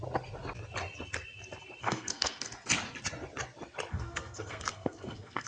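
Close-miked chewing of chicken curry and rice, with many short wet mouth clicks from lips and tongue, and fingers squishing rice into gravy on a steel plate.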